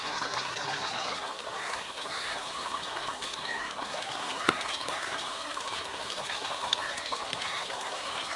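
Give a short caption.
Spices being ground on a flat stone slab with a stone muller (sil-nora).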